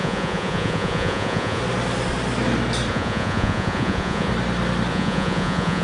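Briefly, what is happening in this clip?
Nissan 370Z Nismo's 3.7-litre V6 idling steadily.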